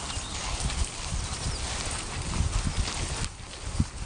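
Footsteps walking through grass: irregular low thuds under a steady rustling hiss.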